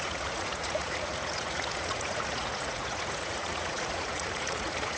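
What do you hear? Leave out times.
Water flowing steadily: a continuous, even rushing and trickling that holds the same level throughout.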